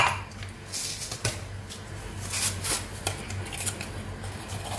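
Ghee melting in a hot nonstick frying pan, crackling faintly, with a few light ticks over a steady low hum.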